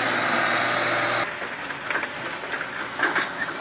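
D60 dump truck's engine running hard and steadily under load, climbing a muddy slope. It stops abruptly about a second in, giving way to a quieter crawler excavator's running engine with a few scattered metallic clanks.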